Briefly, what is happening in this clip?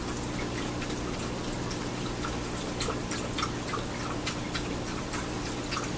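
Air-driven aquarium sponge filters bubbling: irregular small pops and drips of water at the surface over a steady low hum.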